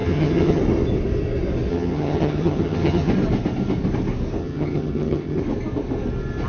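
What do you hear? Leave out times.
Korail Line 4 electric train with Alstom traction equipment cruising, heard from inside the car.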